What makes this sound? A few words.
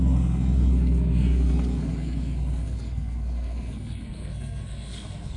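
engine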